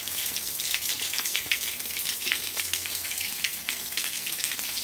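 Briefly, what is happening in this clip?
Steady rain falling on a wet brick-paver courtyard: a dense, even patter of many small drop impacts.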